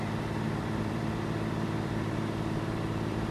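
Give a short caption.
Scania L113CRL bus's rear-mounted 11-litre six-cylinder diesel idling steadily, heard from inside the saloon near the back.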